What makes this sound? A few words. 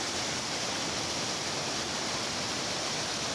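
stream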